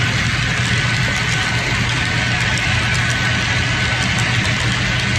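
HO scale model freight train rolling past on the track: a steady low hum with faint, irregular clicks from the cars' wheels.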